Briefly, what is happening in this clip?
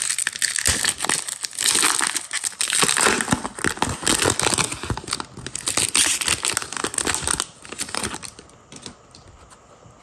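Foil trading-card pack wrapper being torn open and crinkled by hand: a few scattered crackles.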